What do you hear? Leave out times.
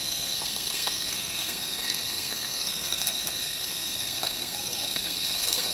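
Steady high-pitched buzzing of insects, with a few scattered light clicks or taps.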